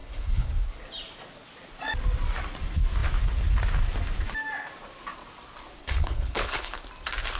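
Gusts of wind buffeting the microphone, giving loud rumbling bursts, with a few short bird calls in the background and some scuffing footsteps on dirt near the end.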